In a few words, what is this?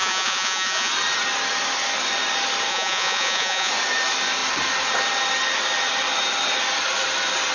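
hair dryer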